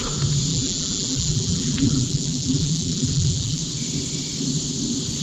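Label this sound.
forest ambience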